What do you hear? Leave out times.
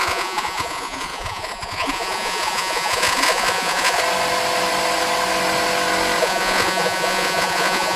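Straight grinder with an abrasive strip disc spinning up and grinding paint and surface rust off a car's wheel arch and sill.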